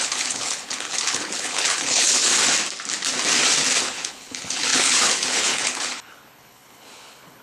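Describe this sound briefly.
Gift wrapping paper being ripped and crumpled off a present.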